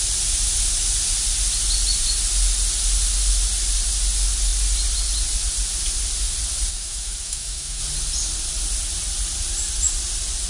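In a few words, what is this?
chipmunk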